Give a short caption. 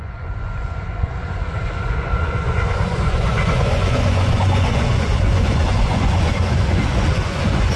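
A train passing close by on the rails.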